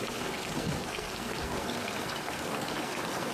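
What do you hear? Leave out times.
Running water gushing steadily, as from a kitchen tap.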